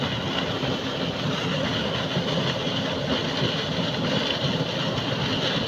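Heavy stream of water gushing from a large pump's outlet pipe and crashing into the river, a steady rushing roar over the pump's engine running.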